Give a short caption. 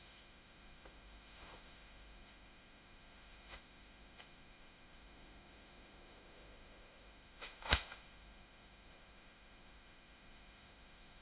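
Steady high-pitched insect drone.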